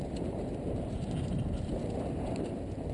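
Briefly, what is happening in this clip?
Wind buffeting the camera's microphone: a low, unpitched rushing noise that swells and eases with the gusts.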